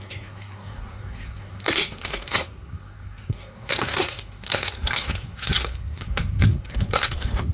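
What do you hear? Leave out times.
Plastic and cardboard packaging rustling and crackling as it is handled or shifted, in irregular clusters of sharp crinkles and clicks with a few low bumps, over a steady low hum.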